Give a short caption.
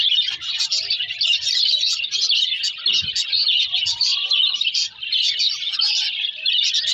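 A flock of small birds chirping all at once, a dense, continuous chatter of rapid high chirps with no break.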